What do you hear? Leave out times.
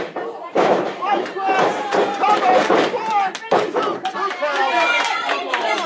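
Wrestlers' bodies and strikes landing in a wrestling ring, a string of sharp slaps and thuds spread through, over the shouting voices of a small crowd.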